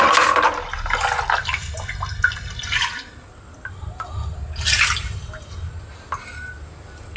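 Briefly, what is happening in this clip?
Water poured from a plastic mug onto the soil of a freshly potted bougainvillea, in several short splashing pours.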